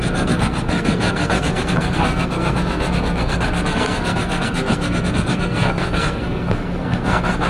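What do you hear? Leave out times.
Colored pencil scratching on paper in quick, continuous back-and-forth shading strokes.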